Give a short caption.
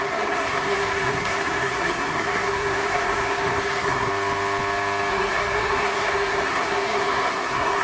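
Motorboat engine running steadily with the boat under way, a constant drone over a hiss of wind and water.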